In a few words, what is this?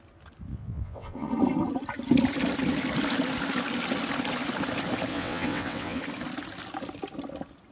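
toilet flush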